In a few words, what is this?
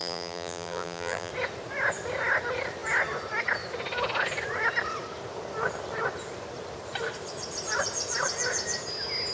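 wetland chorus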